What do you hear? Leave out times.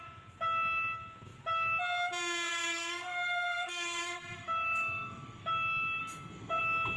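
SVI track-inspection locomotive sounding its horn in a long string of short toots as it approaches, some higher and thinner, some lower and fuller.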